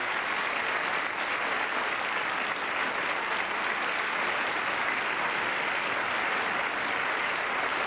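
A theatre audience applauding steadily, dense sustained clapping.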